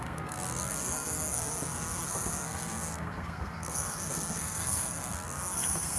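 Steady outdoor background noise: a low rumble and a high, even hiss, with a few faint clicks and no clear single event.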